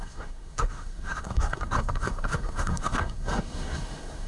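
Hex key turning a steel weight bolt out of the threaded insert in a pool cue's butt: a run of small metallic clicks and scraping, with a steadier rasp of the turning thread from about one to three seconds in.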